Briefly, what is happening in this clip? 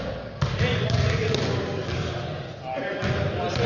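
A basketball being dribbled and bouncing on a gym floor during play, with indistinct players' voices, all echoing in a large hall.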